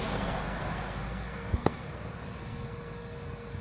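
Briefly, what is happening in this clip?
A car driving past on the road.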